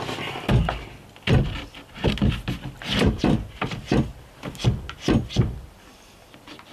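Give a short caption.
A sheet of plywood being worked with a tool.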